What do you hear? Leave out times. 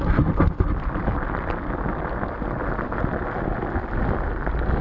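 Water rushing and sloshing around a submerged camera: a dense, muffled noise with a strong low rumble and scattered knocks.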